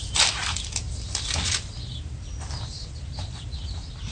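Cabbage leaves rustling and crunching in a few short bursts as the plant is handled and cut with a knife, then near silence.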